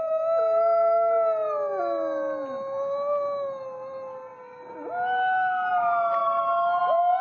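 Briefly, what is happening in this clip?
Several dogs howling together in chorus, long held howls overlapping at different pitches and sliding up and down.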